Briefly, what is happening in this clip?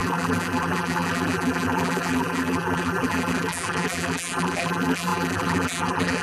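Countertop blender motor running steadily, blending a thick liquid mango ice-cream mixture.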